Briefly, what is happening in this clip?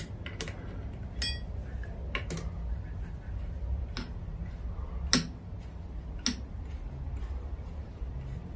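Hex key working socket-head screws into a mini mill's Y-axis ball-screw bracket: scattered light metallic clicks and ticks of the steel key against the screws and the bracket, over a low steady hum.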